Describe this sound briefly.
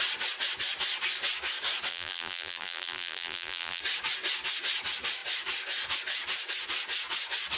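Sanding block rubbed by hand in quick back-and-forth strokes along the rusted steel blade of a Mauser 98K bayonet, scouring off rust.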